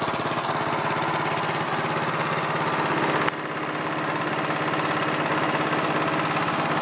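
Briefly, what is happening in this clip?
Small vertical-shaft lawn-mower engine running steadily on propane, driving a car alternator through a chain as a homemade generator.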